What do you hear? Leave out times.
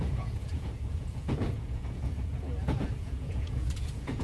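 Inside a 1970s JNR Yokosuka Line electric train running at speed.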